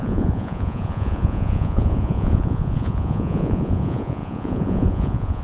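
Wind buffeting the camera microphone while it moves, a steady low rumble with hiss.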